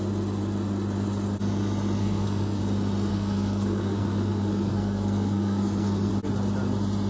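Durston bench polishing motor running with its buffing wheel spinning, a steady hum that dips briefly twice, while a small gold-plated watch case part is held against the wheel to blend in worn gold plating.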